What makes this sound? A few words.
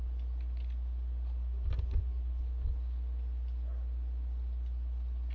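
computer keyboard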